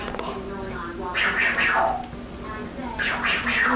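Small dogs playing tug-of-war over a plush toy, with two short high whining cries, each falling in pitch, about a second in and near the end.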